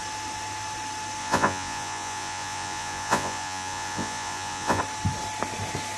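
Steady whir of a running bi-LED headlight projector and bench DC power supply under full load, likely their small cooling fans, with a thin steady whine. A few short sharp clicks come through it, two of them doubled.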